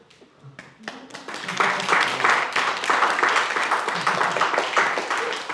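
A small group of students clapping in applause. It starts about half a second in, builds quickly, then fades toward the end.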